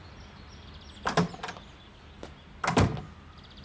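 A door being opened and shut: a clunk a little over a second in, and a louder clunk about three seconds in.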